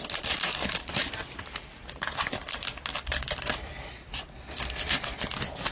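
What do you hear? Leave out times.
Foil trading-card packs crinkling and rustling as they are handled and laid on a desk.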